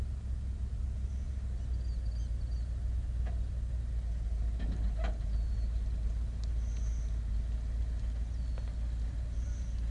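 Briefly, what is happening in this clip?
Diesel engine of a Cat 304 mini excavator running steadily with a low rumble.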